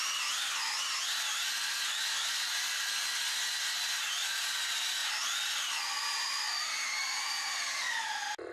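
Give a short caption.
Small RC car's electric motor whining at low throttle, its high pitch wavering up and down as the throttle is feathered.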